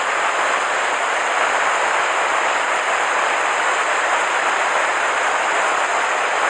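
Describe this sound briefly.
Steady rush of stream water spilling over a low concrete weir and running through white water below.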